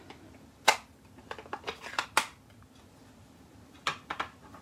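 Scattered light clicks and taps of plastic craft supplies being handled on a tabletop: a stamp ink pad case and a clear acrylic stamp block. The sharpest click comes about a second in, with a cluster of softer ones after it and a few more near the end.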